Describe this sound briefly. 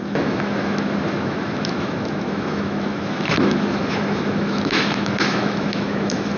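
Knife cutting through the tendons and muscle that hold a whitetail deer's lower jaw to the skull: quiet wet cutting with faint clicks.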